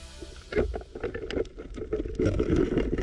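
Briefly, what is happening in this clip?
Underwater sound of a rubber-band speargun firing.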